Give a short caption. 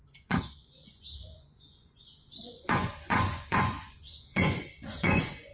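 Hammer blows on a steel truck brake shoe as a new brake lining is riveted on, each strike clanking with a short metallic ring.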